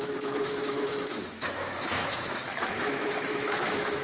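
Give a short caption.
Double-wire chain link fence making machine running as it weaves wire mesh.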